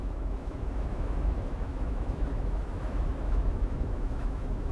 Soundscapes > Nature
A morning recording at Delph Reservoir, Bolton. Recording taken from Reservoir bank on the walkway. Tascam DR-05X. Stereo. 96Khs.
field-recording, lapping, reservoir, water, wind